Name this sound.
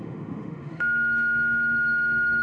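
radio tone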